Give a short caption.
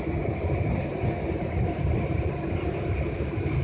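Metro train running, heard from inside the car: a steady rumble and a high whine, with wheels clicking over rail joints and switches.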